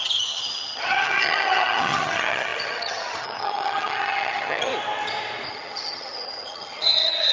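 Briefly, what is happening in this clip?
Live basketball game sound in an echoing gym: a ball dribbling on the hardwood court, sneakers squeaking, and players and spectators calling out indistinctly.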